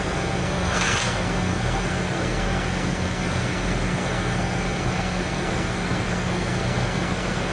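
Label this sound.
train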